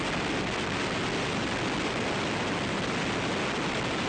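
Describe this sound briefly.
Loud, steady wind rush over the microphone of a Harley-Davidson Road King at road speed, with the bike's V-twin engine droning steadily underneath.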